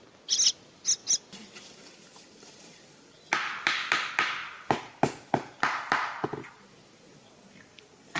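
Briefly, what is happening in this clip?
Parrot nestlings in a tree hollow chirping to beg for food.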